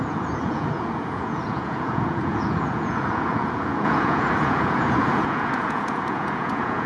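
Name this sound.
duck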